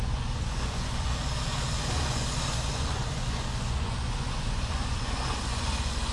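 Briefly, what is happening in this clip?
Mercedes-Benz Actros diesel engine running at low speed with a steady low drone, heard from inside the cab as the truck creeps around a tight corner.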